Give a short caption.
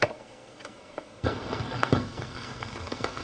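Scattered faint clicks.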